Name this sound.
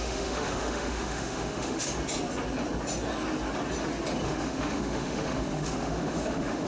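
log flume ride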